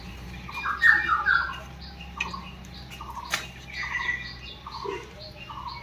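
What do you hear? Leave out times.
Birds calling and chirping over and over in short repeated notes.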